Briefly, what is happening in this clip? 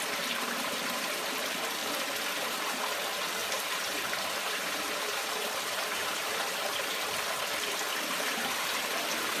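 Water gushing steadily from the perforated inlet pipe of a homemade fleece drum filter and splashing onto the fleece, with the ball valve fully open and the pump at full power.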